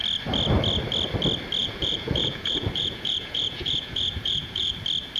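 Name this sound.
insect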